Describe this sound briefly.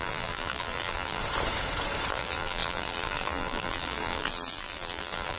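Large meat buns frying in oil, a steady faint crackle and sizzle.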